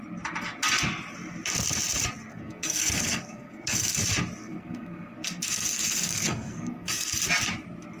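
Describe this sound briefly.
Electric arc welding in a string of short tack welds.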